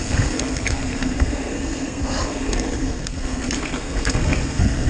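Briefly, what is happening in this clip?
Mountain bike rolling fast down a packed-dirt trail: steady tyre and wind noise with a heavy low rumble on the microphone, broken by scattered sharp rattles and knocks from the bike over bumps.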